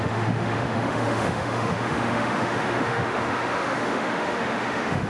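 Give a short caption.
Road traffic passing steadily on a multi-lane highway, a continuous rush of tyres and engines.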